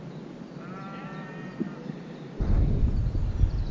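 A sheep bleats once about a second in. From about two and a half seconds in, a loud low rumble of wind on the microphone takes over, with faint bird chirps near the end.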